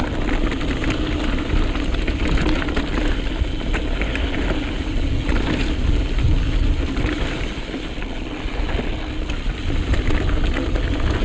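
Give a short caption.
Wind buffeting the microphone over the rattle and clatter of a mountain bike riding rough, rocky trail.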